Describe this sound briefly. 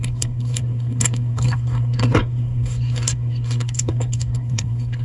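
LEGO plastic bricks being handled and pressed together.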